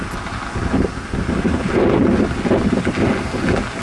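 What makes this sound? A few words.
wind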